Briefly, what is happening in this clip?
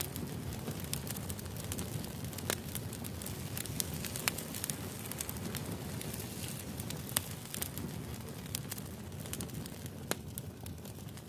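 Fire burning in a small camp stove: a steady low rush with sharp, irregular crackles and pops.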